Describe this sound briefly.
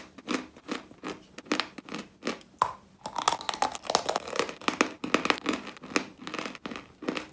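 Close-up chewing of a dry, crumbly white dessert.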